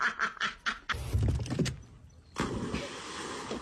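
A person laughing in quick, rhythmic bursts for about a second. Then a short low burst of noise, a brief lull, and from about two and a half seconds in a steady hiss with a low rumble.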